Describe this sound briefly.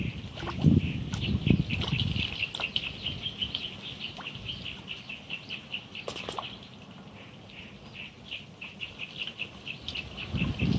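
Outdoor riverbank ambience: a continuous, rapid, high-pitched chirring chorus of wildlife, with irregular low rumbles coming and going.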